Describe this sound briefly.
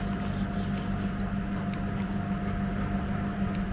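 Steady low hum.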